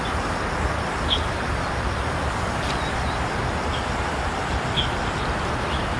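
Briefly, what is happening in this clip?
Steady wind rumble on the microphone, with short bird chirps scattered through.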